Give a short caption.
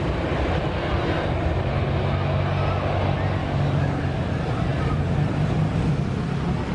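Turbofan jet engines of airliners running at low power as they taxi: a steady rushing noise.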